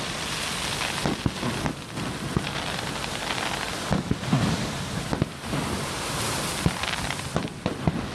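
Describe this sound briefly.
Aerial firework shells bursting in an ongoing display: sharp bangs at irregular intervals, sometimes several close together, over a continuous low rumble of echoing booms.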